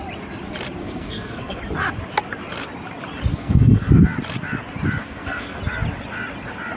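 Mixed chorus of many waterbirds calling at a breeding colony, with short overlapping calls and a run of evenly spaced calls, about three a second, through the second half. A few sharp clicks and a brief low rumble about halfway through, the loudest moment, stand out over the calls.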